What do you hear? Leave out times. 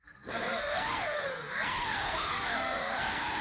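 GEPRC Cinelog 35 cinewhoop's brushless motors and propellers whining, heard from the onboard camera, the pitch swooping up and down with the throttle.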